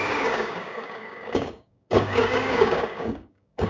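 Countertop blender pulsed in short runs, breaking up ice cubes and chunks of peeled beetroot in a little water. The motor cuts out twice for a moment, about one and a half and three and a half seconds in, and starts again each time.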